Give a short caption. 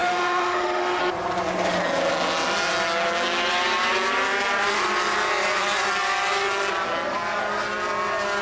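Two-stroke 250 cc Grand Prix racing motorcycles at full race pace, several engines heard together.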